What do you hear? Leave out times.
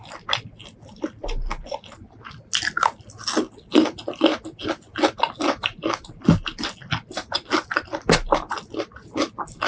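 Close-miked chewing and biting of mouthfuls of curry and rice eaten by hand.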